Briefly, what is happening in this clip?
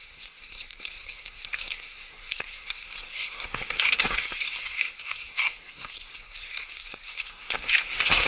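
Trek Superfly mountain bike rattling and clattering down a rocky dirt trail: tyres crunching over stones, the bike jolting with irregular clicks and knocks, with rushing noise throughout.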